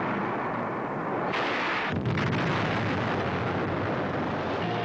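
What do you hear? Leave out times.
Battle gunfire on an old newsreel soundtrack: repeated shots and heavier blasts over a continuous rumble.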